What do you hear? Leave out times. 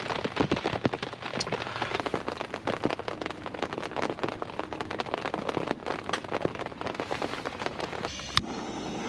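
Heavy rain pattering on a tent, heard from inside as a dense, irregular crackle of drops.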